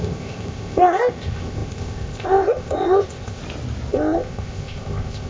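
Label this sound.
kitten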